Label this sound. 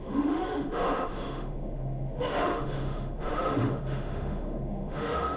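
breathing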